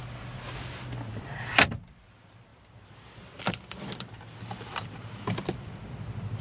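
Light clicks and knocks of a Porsche 911's interior fittings being handled: the glovebox lid, then the sun visor flipped down and its vanity-mirror cover opened, with several short clicks about halfway through. A low steady hum runs underneath.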